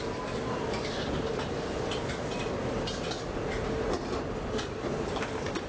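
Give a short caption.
Beaten egg sizzling as a thin sheet in a hot wok over a gas burner, with a steady hum underneath and a metal spatula scraping and clinking against the wok now and then.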